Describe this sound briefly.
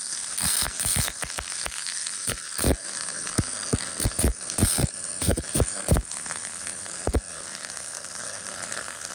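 Wire-feed (MIG) welding arc on steel tubing, laying a continuous bead: a steady hiss broken by many sharp pops of spatter.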